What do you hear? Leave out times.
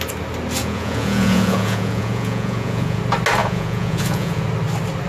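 Scattered knocks and light clatter of tools and a power cord being handled and set down.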